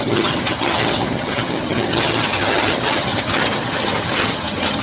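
Plastic snack and sweet wrappers rustling and crinkling as packets are handled and gathered on a shop counter, in irregular short bursts, over a steady low hum.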